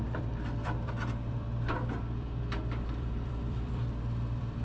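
Scattered metal knocks and scrapes as a condenser fan motor and blade assembly is slid into the unit's sheet-metal housing, over a steady low hum.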